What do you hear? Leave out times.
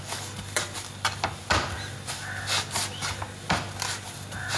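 Hands pressing and rolling a log of almond-paste dough on a plastic cutting board: soft rubbing with scattered sharp taps and knocks against the board, about eight in all.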